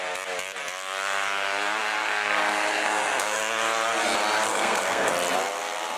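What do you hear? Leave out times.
Several VéloSoleX mopeds racing past, their small two-stroke engines buzzing at high revs.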